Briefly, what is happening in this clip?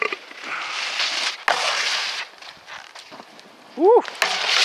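Snowboards scraping and sliding over packed snow in uneven rushing bursts with sharp clicks, mixed with wind on the microphone.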